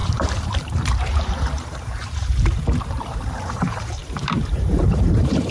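A cast net being hauled up out of the river into a small wooden canoe. There is a low rumble of wind on the microphone and of handling noise, with a few sharp knocks; the loudest come about two and a half seconds in and again a second and a half later.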